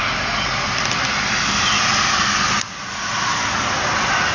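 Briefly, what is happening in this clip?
Steady hum of distant road traffic, swelling and easing slowly.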